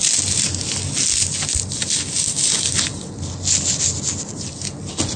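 Foam packing peanuts crunching and squeaking as a hand digs through a box full of them: a continuous irregular rustle with several louder crunches.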